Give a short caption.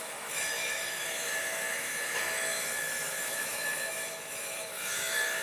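MK wet tile saw's diamond blade cutting through paper-faced glass mosaic tile under water spray: a gritty grinding sound over the motor's steady tones.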